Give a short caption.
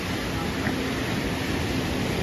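Sea surf washing and breaking on a beach, a steady rushing noise with wind buffeting the microphone.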